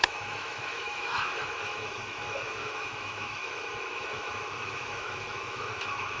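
Steady mechanical hum with hiss, with one sharp click about a third of half a second in.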